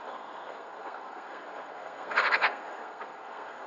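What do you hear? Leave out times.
Eurasian magpie chattering.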